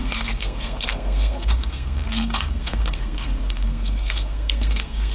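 Small paper origami module being folded and creased between the fingers: light paper crinkling with a scatter of small crisp ticks.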